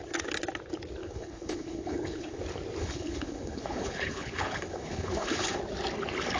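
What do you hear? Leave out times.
Wading through shallow seawater in rubber chest waders: water swishing and sloshing around the legs with each step, with scattered sharp clicks and knocks.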